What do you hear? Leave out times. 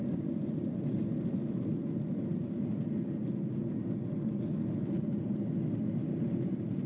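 Jet airliner's engines at takeoff and climb power, heard from inside the cabin: a loud, steady, deep rush with a faint steady hum above it.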